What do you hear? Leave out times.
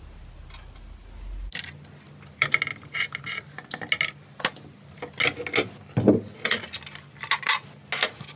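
Aluminium plate handled on a metal workbench: irregular knocks, clinks and scrapes of metal on metal.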